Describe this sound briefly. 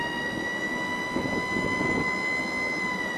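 A siren winding up.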